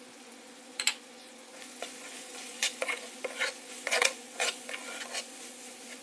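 A spoon stirring and scraping semolina being roasted in ghee in a metal pan, with irregular clicks and scrapes starting about a second in, over a faint steady hum.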